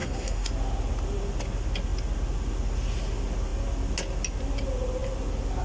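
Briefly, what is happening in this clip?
Sparse, light metallic clicks as a wrench turns a wind-back tool, screwing the piston back into a Fiat's rear brake caliper whose parking brake works through the piston, over a steady low hum.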